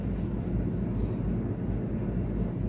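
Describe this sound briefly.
A steady low background rumble, even throughout, with no distinct knocks or clinks.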